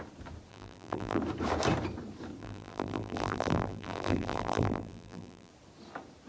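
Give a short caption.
Glass sliding door being tugged and rattled at its handle from outside.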